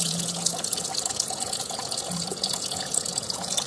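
Steady hiss of rain falling, with water streaming and splashing off a person's face and chest as he washes under it.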